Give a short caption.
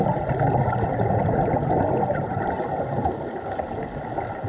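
Muffled underwater noise heard through a camera's waterproof housing.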